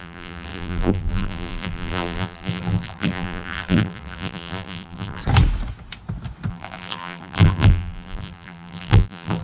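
Plastic dashboard trim of a Nissan Titan being pried loose with plastic trim tools: scattered clicks, creaks and knocks as the panel flexes and its clips give. The sharpest snap comes about five and a half seconds in, with a few more knocks around eight and nearly nine and a half seconds in.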